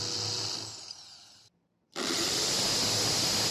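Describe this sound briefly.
Electric drill boring holes into a wall, a loud steady high whine.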